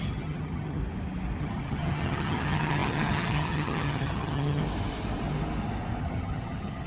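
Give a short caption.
Transperth city buses driving slowly through a station bus stop, engines running steadily with a low drone.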